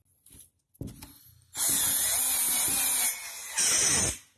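Cordless drill/driver with a long pocket-hole bit driving a screw into 18 mm melamine: one run of about a second and a half, a brief pause, then a shorter final burst as the screw seats. The sound shows the driver tightening the screw well.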